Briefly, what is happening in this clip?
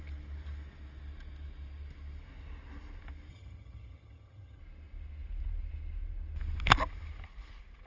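Low rumble of skis running over groomed snow.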